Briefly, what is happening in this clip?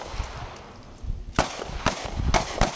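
Several handguns firing from a line of shooters: about a dozen single shots at uneven spacing, some close together.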